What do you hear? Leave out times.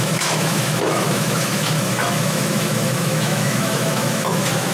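Cooking sounds at a Korean street-food stall: a steady hiss of food cooking, broken by scattered short clinks and knocks of utensils against pots and dishes.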